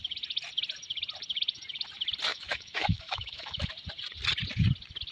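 A high, fast-pulsing chirring from a wild creature, holding steady and cutting off just after the end, with scattered clicks and low thumps of camera handling and footsteps over it, the sharpest click about four seconds in.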